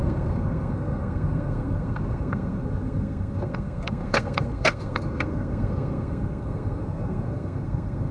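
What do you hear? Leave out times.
Car being driven, a steady low rumble of engine and tyres.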